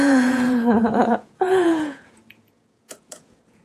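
A woman's wordless vocal sound, held and then bending, followed by a second shorter one that falls in pitch. Two light clicks come about three seconds in.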